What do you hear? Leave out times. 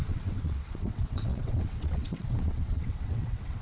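Wind buffeting the microphone in uneven gusts, a fairly loud low rumble with no clear tone.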